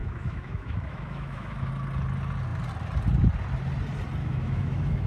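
Bus diesel engine pulling uphill through a hairpin bend, a low steady hum under road and air noise, with a short low thump about three and a half seconds in.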